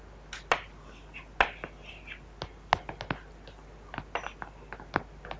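Chalk tapping and scratching on a chalkboard as numbers and brackets are written: an irregular run of short sharp taps, several half a second in places, over a faint steady room hum.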